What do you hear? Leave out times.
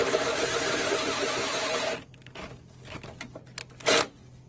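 Cordless drill spinning a step drill bit through a hole in a metal bracket to enlarge it.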